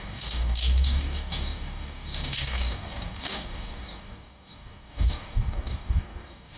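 Close rustling, scraping and clicking handling noise, with a low rumble for a couple of seconds, then a few sharp knocks about five seconds in.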